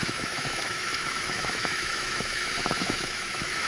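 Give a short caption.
Steady rushing hiss of a mountain bike riding fast along a concrete path, wind and tyre noise together. Scattered small rattles and knocks come from the bike over the bumps.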